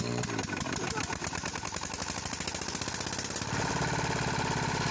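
Single-cylinder Peter-type stationary diesel engine firing up. Its exhaust beats come faster over the first few seconds, then settle into a fast, steady thumping after about three and a half seconds.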